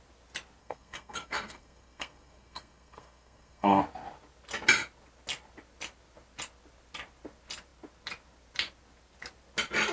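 A person eating a hamburger: quiet, irregular small clicks of chewing and mouth noise, a few a second, with a brief low mouth sound about three and a half seconds in.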